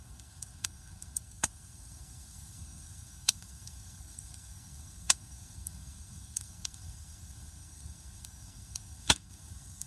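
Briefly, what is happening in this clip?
Wood campfire of burning logs crackling, with sharp irregular pops.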